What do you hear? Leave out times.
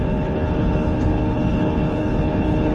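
Airbus A320's twin jet engines heard from inside the cabin during the takeoff roll.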